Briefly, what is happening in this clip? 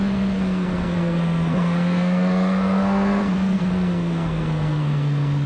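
Suzuki GSX-S1000's inline-four engine heard from the rider's seat, its note repeatedly rising under throttle and falling back as the bike rides through a series of bends.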